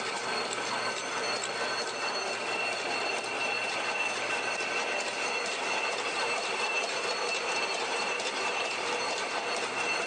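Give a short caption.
High-speed reverse-twist barbed wire machine running: a steady, fast mechanical clatter of its gears and barb-wrapping head, with a constant high whine running through it.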